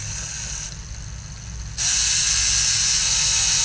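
LEGO Mindstorms EV3 medium motor running a programmed sequence. First comes a soft whir as it turns one rotation and then a slower half turn back. About two seconds in, it switches to a louder, steady gear whine at full speed for two seconds, which cuts off sharply.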